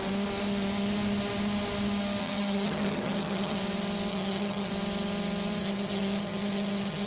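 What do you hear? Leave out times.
Electric motors and propellers of an Armattan REV2 Tilt FPV multirotor, whining steadily as heard from its onboard camera.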